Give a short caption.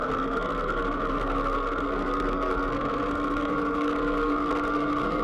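Engine of a moving road vehicle running steadily under way.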